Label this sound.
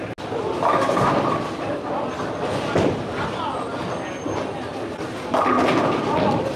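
bowling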